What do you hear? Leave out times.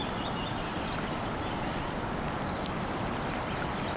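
Water trickling and gurgling as a bottle is filled at the lake's edge, in three short bouts.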